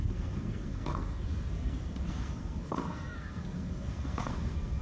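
Tennis ball being hit back and forth in a rally on a clay court: three sharp pops about a second and a half apart, over a steady low rumble.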